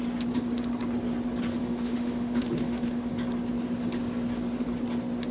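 Plastic Lego pieces clicking and clattering lightly as hands pick through and handle them, a handful of scattered sharp clicks over a faint steady hum.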